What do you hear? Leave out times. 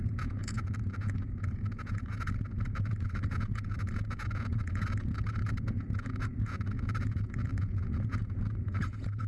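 Mountain bike riding fast down a rough dirt trail, picked up close on the handlebars.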